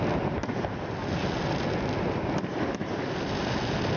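Fireworks display ambience: a steady rushing roar with a few faint, sharp crackles spread through it.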